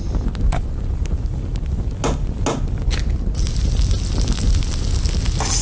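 A short falling tone, then a few sharp taps and cracks of an eggshell being broken over a frying pan. From about three seconds in, a steady high sizzle of frying in the hot pan over a gas burner, with a low rumble beneath throughout.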